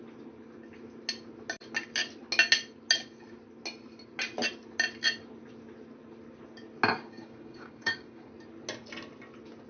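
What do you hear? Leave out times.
Rice and almonds being added to an empty stainless steel mixer-grinder jar: a string of sharp clinks and knocks of bowls and a spoon against steel, over a steady low hum. The grinder motor is not running.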